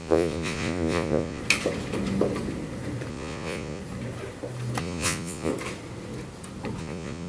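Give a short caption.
Scattered, irregular light clicks and taps over a steady low hum in a quiet room.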